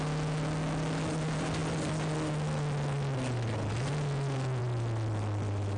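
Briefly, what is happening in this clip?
Single-seater race car engine heard onboard at high revs, its note held.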